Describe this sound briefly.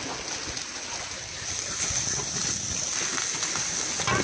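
Steady rush of sea water and wind around a sailing catamaran under way.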